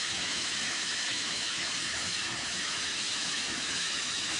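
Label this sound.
steam locomotive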